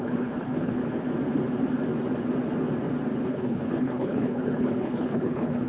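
1941 Chris-Craft Model 112 runabout's inboard engine running steadily while underway: an even low hum over a constant rushing noise.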